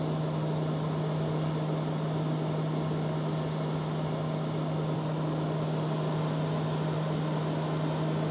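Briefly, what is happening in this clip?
Inside the cabin of a small high-wing aeroplane in flight, the engines and the rushing air make a steady drone. A strong low hum holds one pitch throughout, under an even hiss.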